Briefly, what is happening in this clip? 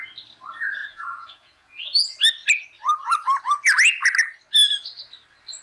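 White-rumped shama (murai batu) singing: loud bursts of rapid, varied whistled phrases.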